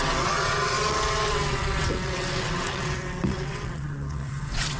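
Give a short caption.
Bow-mounted electric trolling motor running.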